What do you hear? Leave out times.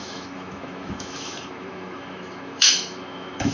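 About six short, sharp clicks and taps of something being handled.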